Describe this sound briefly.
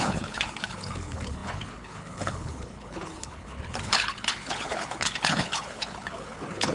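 Wheeled excavator's diesel engine running under load while its grab tears at a stone barn, with repeated sharp cracks and crashes of breaking walls and roof.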